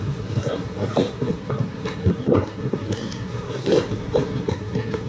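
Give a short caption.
Someone biting and chewing food: irregular wet smacks and clicks of the mouth.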